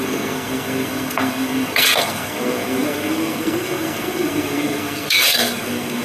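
A metal spoon scraping against a ceramic plate twice as sauce is spread over food, over a faint steady hum.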